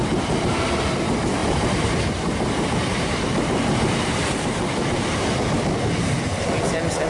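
Southern Class 377 Electrostar electric multiple unit running past close by: a loud, steady rush of train noise.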